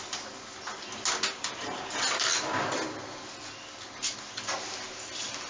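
Clattering and knocks from a desktop laser cutter's lid and parts being handled, with sharp knocks a little after a second in, midway, and near the end.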